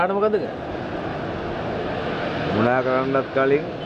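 A man's voice speaks briefly at the start and again about three seconds in, over a steady rushing background noise.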